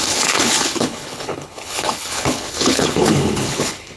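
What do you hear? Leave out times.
Plastic bubble wrap crinkling and crackling in the hands as it is unwrapped from an object.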